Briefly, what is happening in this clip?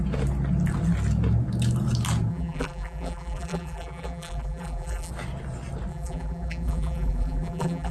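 Crunching and chewing of a crisp chip with guacamole.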